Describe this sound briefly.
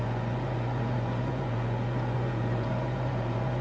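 A steady, unchanging low mechanical hum, like a small fan or electric motor running continuously.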